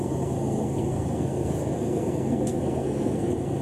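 Modified motorcycle engine running steadily at low revs, without big revving sweeps.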